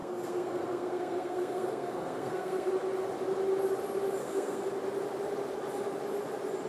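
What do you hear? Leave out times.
Metro train running through a tunnel, heard from inside the carriage: a steady rumble with a drawn-out tone that climbs slowly in pitch.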